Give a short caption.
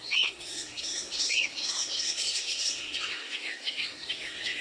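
Wild birds calling: many short, sharp chirps and whistles, some sliding down in pitch, over a steady background hiss.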